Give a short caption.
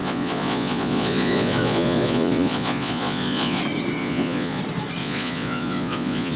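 A hand tool clicking in quick, irregular strokes as the rear axle and chain adjuster bolt of a Honda XRM 125 swing arm is turned, like a socket ratchet being worked back and forth.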